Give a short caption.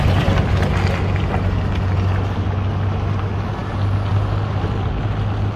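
A vehicle engine running steadily with a low hum, mixed with wind noise on the microphone.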